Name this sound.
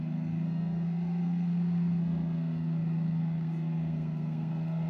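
motor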